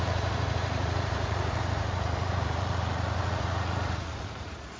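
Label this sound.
truck engine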